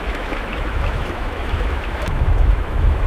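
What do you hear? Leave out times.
River water rushing over a shallow riffle.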